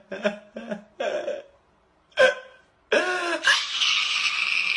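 A man crying loudly: a run of short sobbing gasps, then one sharp cry, then a long, high wail from about three seconds in.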